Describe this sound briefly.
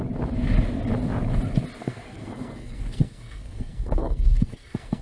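Wind noise on the microphone from skiing downhill, with skis scraping over packed snow.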